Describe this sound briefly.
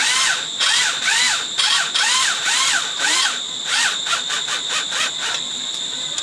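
Electric drill run in short stop-start bursts against the steel tine assembly of a rotary tiller, its motor speeding up and slowing with each trigger pull, the bit squealing on the metal. A steady high-pitched insect chirr runs underneath.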